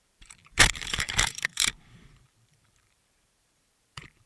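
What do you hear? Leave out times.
Underwater camera housing on a fishing line knocking, scraping and rattling as it is pulled through the water.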